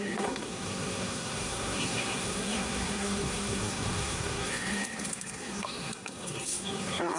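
A motor running steadily nearby, a low even hum, with a few small clicks and a brief rustle near the end.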